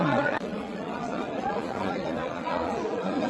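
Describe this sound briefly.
Crowd chatter: many people talking over one another without a break, inside a crowded hall.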